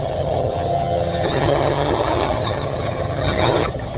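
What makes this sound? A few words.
chainsaw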